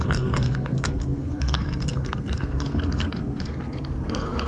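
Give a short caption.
Tabby cat purring steadily, a low rumble with rapid pulsing.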